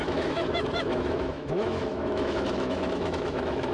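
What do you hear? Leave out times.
Lamborghini Gallardo Super Trofeo Stradale's V10 through a straight exhaust, heard from inside the cabin. It revs up and shifts a couple of times early on.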